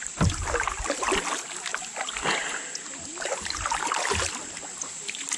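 Kayak paddle strokes: the blades dipping into the water and dripping, in an uneven rhythm, with a sharp thump about half a second in.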